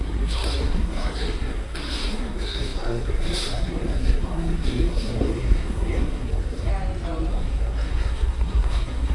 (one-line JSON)
{"title": "vienna, josefstätterstrasse, coffee house - wien, josefstätterstrasse, cafe haus", "date": "2008-05-20 23:49:00", "description": "cityscapes, recorded summer 2007, nearfield stereo recordings", "latitude": "48.21", "longitude": "16.35", "altitude": "198", "timezone": "Europe/Berlin"}